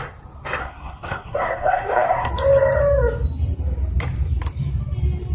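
A rooster crows once, a call of about two seconds starting near one and a half seconds in, the loudest sound here. Around it come short clinks and splashes of a metal spoon scooping water in a plastic tub.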